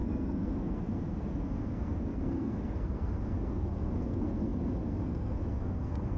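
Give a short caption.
Fast, churning river water rushing past the bank, heard as a loud, steady low rumble.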